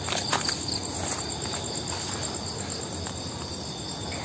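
Night insects chirping in a steady high-pitched chorus, with a few faint footsteps on leaf litter near the start.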